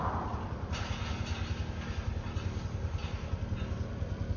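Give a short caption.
Diesel engine of a tracked skid steer running steadily with a low, even rumble.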